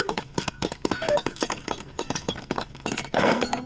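Fruit rind being peeled and snapped off by hand: a dense, irregular run of sharp cracks and snaps, several a second.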